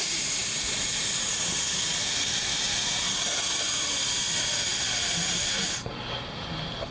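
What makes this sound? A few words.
hiss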